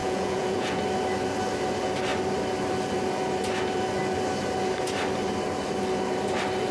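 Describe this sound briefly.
HP Designjet 5000ps large-format inkjet printer printing: a steady whirring hum.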